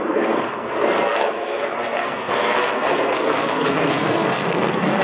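Loud jet noise from the Sukhoi Su-35's twin turbofan engines as the fighter manoeuvres overhead. It swells about half a second in and holds, with a few sharp crackles near the end.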